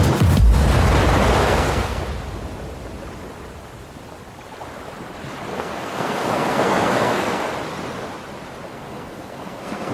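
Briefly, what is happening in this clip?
Surf breaking on a beach, three slow swells of wash.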